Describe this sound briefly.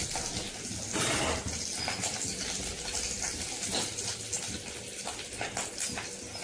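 Curry leaves crackling and spitting in hot oil in a clay pot during a tempering.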